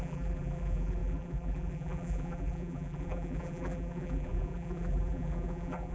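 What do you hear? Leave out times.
Heavy machinery diesel engine running at a steady speed with a deep, droning hum.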